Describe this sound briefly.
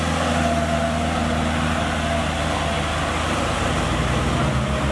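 Kubota L5018 tractor's diesel engine running under load, its pitch slowly rising and falling as it works, with the rotary tiller churning through flooded paddy mud.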